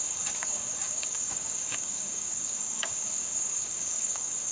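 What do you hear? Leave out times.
Steady high-pitched drone of insects.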